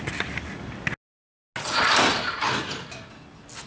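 A drop-test weight falling and being caught by an old semi-static rope: a sudden loud, noisy impact about two seconds in that dies away over about a second.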